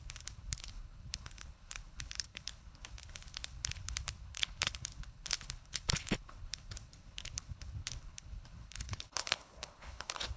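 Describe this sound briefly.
A knife slicing a green bell pepper on a small plastic cutting board.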